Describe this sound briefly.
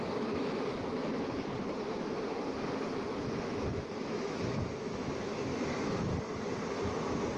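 Passenger coaches of an express train rushing past at speed close by: a steady, loud roar of wheels on rails.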